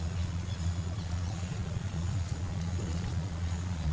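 Steady low outdoor rumble with faint, short high-pitched chirps scattered through it; no clear monkey calls.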